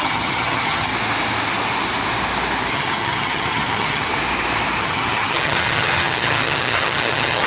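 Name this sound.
fountain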